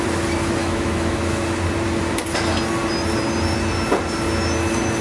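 Steady machine hum with a constant low tone, with a couple of light knocks about two and a half and four seconds in.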